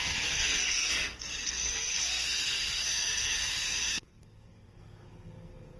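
Cordless drill running as it bores into the boat's hull side, its whine dipping and recovering in pitch under load. It runs in two stretches, a louder one of about a second and a half and then a steadier one of about three seconds, and stops abruptly.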